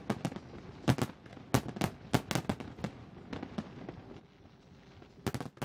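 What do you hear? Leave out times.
Aerial fireworks shells bursting in a rapid series of sharp bangs.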